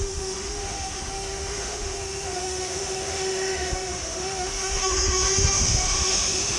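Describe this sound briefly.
Electric motors and propellers of a Fimi Manta tiltrotor drone hovering with a steady buzzing hum and a high propeller hiss, the pitch wavering as the motors correct the hover. The hum grows louder as it comes down to land.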